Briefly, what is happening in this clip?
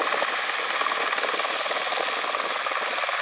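Eurocopter AS350 B2 helicopter hovering low on a post-maintenance check flight: steady single-turboshaft whine and main-rotor sound.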